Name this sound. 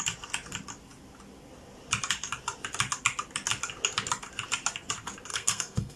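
mechanical keyboard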